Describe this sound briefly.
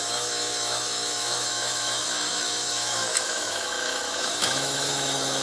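Electric motor and all-metal gear train of an American Flyer sawmill accessory by Lionel whirring as it runs.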